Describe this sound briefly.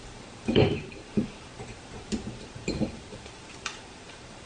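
Scattered light clicks and knocks of metal parts being handled: the copper-wound stator of a Ninebot Mini Pro hub motor being worked back into its magnet rotor.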